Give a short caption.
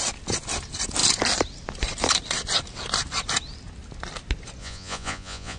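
Fish being scaled and cut against a boti, the upright curved blade of an Indian floor cutter.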